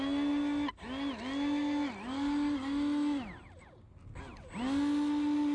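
Electric motor of a radio-controlled bait boat run out of the water in throttle bursts: a whine that rises to a steady pitch, holds and drops away. There are three spurts of about a second each, then a longer run starting about four and a half seconds in.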